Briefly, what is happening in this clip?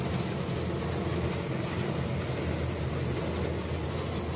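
An M35A2 6x6 army truck's engine and drivetrain running steadily under way, a loud continuous drone heard from inside the open, weather-worn cab while rain falls on it.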